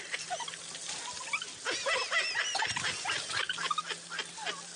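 Women laughing, with high-pitched squeals coming in quick succession.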